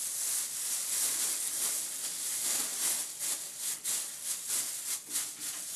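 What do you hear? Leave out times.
Soft rubbing and rustling.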